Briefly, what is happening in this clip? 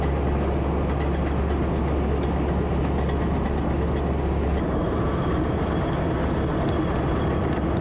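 Caterpillar D8K crawler bulldozer's six-cylinder diesel engine running steadily as the dozer plows snow.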